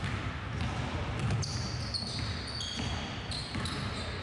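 Basketball bouncing on a gym floor during a game, with several short high squeaks and a steady low rumble throughout.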